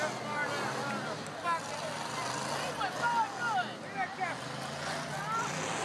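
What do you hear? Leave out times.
Derby cars' engines running out on the track, heard under a crowd's chatter and shouts from the stands.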